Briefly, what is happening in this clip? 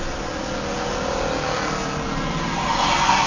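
A car driving, heard from inside the cabin.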